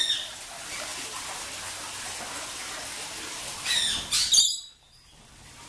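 Sulphur-crested cockatoo calling: a short falling call at the start, then a louder run of high calls about four seconds in that cuts off suddenly, over a steady background hiss.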